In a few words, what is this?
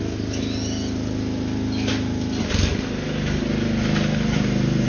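aerator engine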